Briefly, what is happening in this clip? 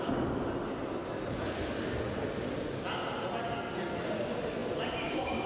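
Voices shouting in a large hall.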